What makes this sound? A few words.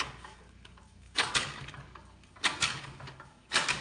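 scooter kickstart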